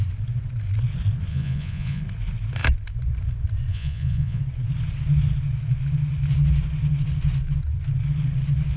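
Wind buffeting the camera's microphone, a steady uneven low rumble, with one sharp knock about two and a half seconds in.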